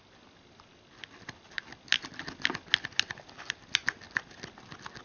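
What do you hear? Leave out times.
Steel lock pick clicking and scraping against the pin stack inside an ERA discus padlock's four-pin keyway.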